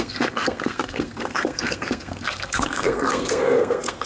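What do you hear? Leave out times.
A person chewing mouthfuls of mala tang noodles and toppings close to the microphones: a dense, irregular run of small wet clicks and smacks.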